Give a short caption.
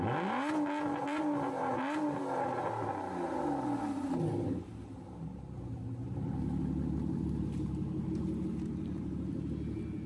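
Aston Martin Vanquish V12 revved while stationary.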